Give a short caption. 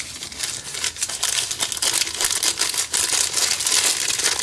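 Plastic parts bag crinkling and rustling as hands rummage through small carburetor rebuild-kit parts, irregular and continuous.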